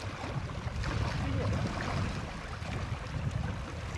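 Wind rumbling on the microphone over the steady wash of small waves on open lake water.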